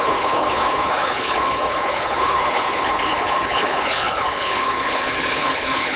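Handheld hair dryer running steadily, blowing on a section of hair: an even rush of air with a thin steady whine.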